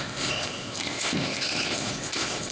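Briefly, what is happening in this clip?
Badminton rally: rackets strike the shuttlecock in quick succession, with shoes squeaking and stepping on the court mat.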